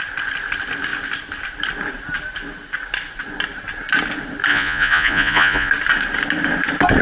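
Paintball markers firing in short strings of sharp pops and clicks, thickening from about halfway through. Near the end comes a louder, closer clatter.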